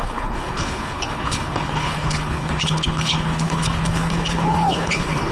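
Tennis shoes shuffling and scuffing on a hard court, with scattered light clicks, over a low steady hum that sets in about one and a half seconds in and stops near the end.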